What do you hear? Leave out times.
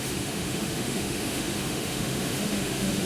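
Steady engine hum with a regular low pulsing, like a motor idling nearby.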